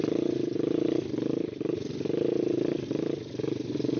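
Quad ATV engine running under throttle on a rough trail, its revs dipping briefly twice and picking back up.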